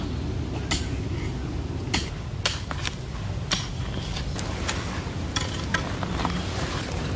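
A shovel digging into dirt: a string of irregular sharp scrapes and knocks as the blade cuts into the soil and grates on stones, with dirt being scooped and dropped.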